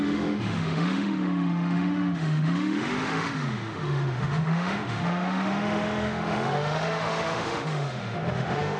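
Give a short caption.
Engine of a lifted Chevy Tahoe mud truck on oversized tires, revving hard. Its pitch rises and falls again and again as the throttle is worked over the course's bumps and dips.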